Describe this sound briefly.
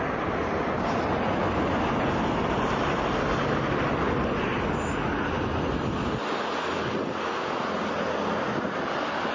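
Wind buffeting the microphone over the steady road and engine noise of a moving car.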